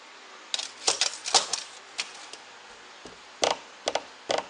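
Irregular sharp clicks and knocks of hard material being handled and tapped: a quick rattling cluster about a second in, then three louder single knocks in the second half.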